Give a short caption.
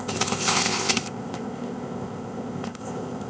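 Kitchen handling sounds over a steady low hum.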